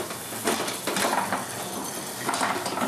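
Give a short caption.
Metal lawn mower deck and wheels rattling and clattering as the remote-controlled mower, its engine off, is driven across a concrete path and onto grass.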